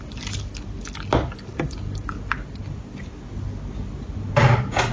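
Spätzle boiling in a stainless steel pot of water, with wet bubbling and a slotted spatula stirring through them. A few sharp knocks break in, the loudest about a second before the end.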